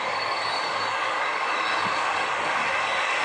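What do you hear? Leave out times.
Boeing 747-400 taxiing, its four turbofan engines giving a steady jet whine over a rushing hiss.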